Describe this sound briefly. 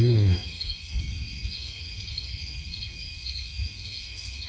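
Night insects such as crickets chirping steadily in a high, pulsing trill.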